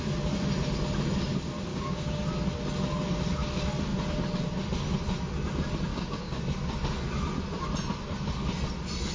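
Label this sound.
freight train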